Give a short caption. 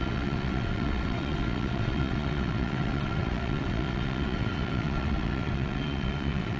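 Cabin noise of a Boeing 757-300 with Pratt & Whitney PW2040 turbofans on final approach: a steady rush with faint whining tones that drift in pitch.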